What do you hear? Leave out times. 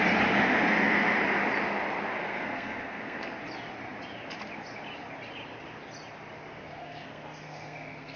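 A road vehicle passing.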